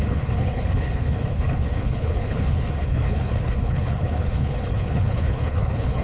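A McNeilus rear-loader garbage truck's diesel engine running steadily while the hydraulic packer cycles through the rear hopper.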